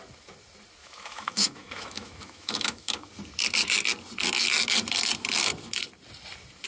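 Red stucco tape being pulled off its roll in several rasping pulls, from about two and a half seconds in, and pressed down by hand over a paper stencil, with a sharp snap about one and a half seconds in and another near the end.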